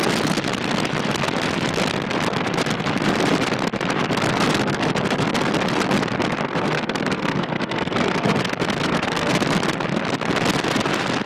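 Steady wind rushing over the microphone from an open window of a slowly moving car, with the car's road noise underneath.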